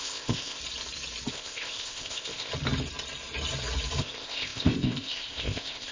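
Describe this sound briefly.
Battered shrimp frying in hot oil in a pan.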